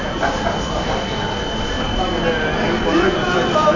Heraklion, downtown, back street - street off the main tourist track
a narrow, back street with small cafes, locals sitting at tables, talking and playing backgammon. recorded close to a broken, noisy intercom.
Heraklion, Greece, 28 September 2012